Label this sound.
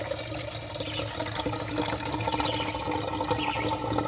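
bird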